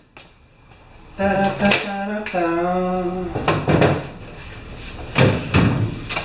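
Metal hand tools clinking and knocking against each other and a tool chest drawer, in a run of separate sharp clacks, with a man humming two low notes for about two seconds near the start.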